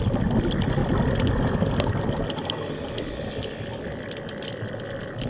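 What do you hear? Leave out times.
A scuba diver breathing through a regulator, heard underwater.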